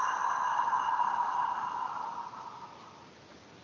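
A person's long, slow breath out close to the microphone, a steady hiss that fades away about three seconds in. It is a deliberate exhale in a tapping breathing exercise.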